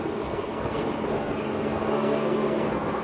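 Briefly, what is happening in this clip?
Speedboat underway at speed: a steady engine drone over the rush of wind and water.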